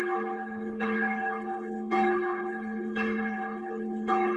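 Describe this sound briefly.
Swinging bronze church bells from 1922 by KID Jesenice, pealing together.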